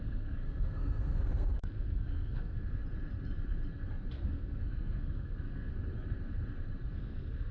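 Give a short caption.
Steady low rumble on board the MV Armorique car ferry under way, from its engines and the wind over the deck.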